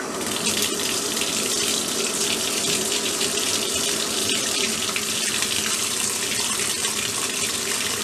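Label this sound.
bathtub faucet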